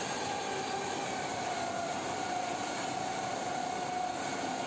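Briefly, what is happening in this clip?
Heavy hydraulic machinery running steadily at close range: the diesel engine and hydraulics of a Sany SR150C rotary drilling rig.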